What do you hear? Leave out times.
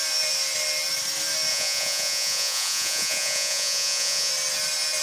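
A power grinder grinding a steel machete blade: a loud, harsh noise with a high whine that wavers up and down.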